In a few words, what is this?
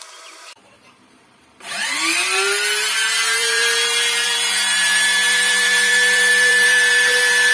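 electric motor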